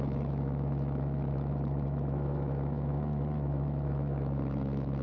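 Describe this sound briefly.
Pulsejet engine on a homemade snow sled running flat out with a steady, loud, low buzzing drone that holds one pitch, over a hiss of rushing air.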